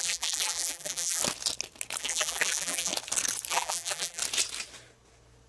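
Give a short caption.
A trading-card pack's wrapper being torn open and crinkled by hand: a few sharp clicks.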